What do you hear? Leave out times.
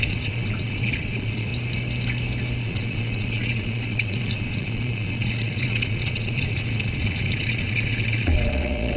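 Whirlpool WTW4900BW impeller washing machine mid-wash, heard from inside the tub: water and clothes sloshing and churning over a steady low hum, with scattered light knocks.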